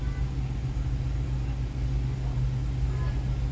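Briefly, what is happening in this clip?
Car engine idling, a steady low hum.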